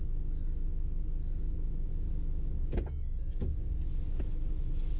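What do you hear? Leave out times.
Car's engine idling with a steady low hum, heard from inside the cabin.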